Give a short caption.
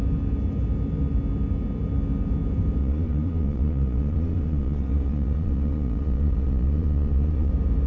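Airbus A320's twin turbofan engines spooling up to takeoff thrust, heard from inside the cabin over the wing.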